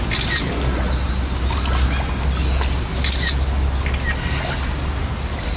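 Small birds chirping several times, short high calls, over a low steady rumble, with faint water sounds from rhinos wading in a shallow pool.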